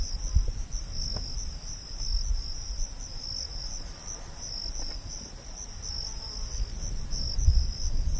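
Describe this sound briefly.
A steady insect chorus, a high, fast pulsing trill that continues unbroken, over an uneven low rumble.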